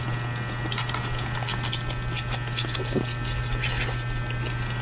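Scattered small clicks and scratches from food being peeled with a knife and eaten, over a steady low hum.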